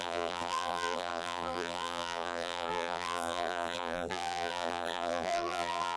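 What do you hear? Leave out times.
Several voices praying aloud at once, loud and fervent, overlapping into a continuous shouted babble with no single clear speaker.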